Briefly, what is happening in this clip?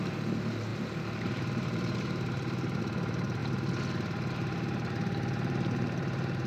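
Outboard motor of a PVC inflatable boat running at a steady speed, its pitch holding even with no revving up or down.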